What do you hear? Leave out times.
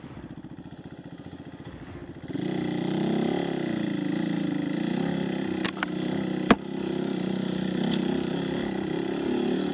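Enduro dirt bike engine revving hard under load, its pitch rising and falling.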